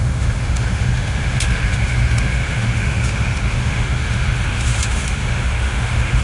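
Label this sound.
campfire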